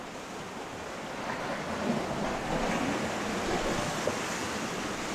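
Sea surf washing against the rocks, growing louder about one and a half seconds in.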